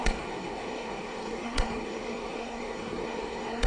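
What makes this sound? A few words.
RF meter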